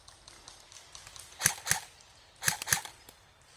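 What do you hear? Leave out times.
Footsteps on the forest floor: a few spaced steps.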